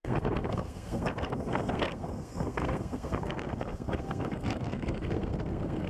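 Wind buffeting a phone microphone in a moving car, a gusty rumble over the car's road noise, after a brief silent gap at the very start.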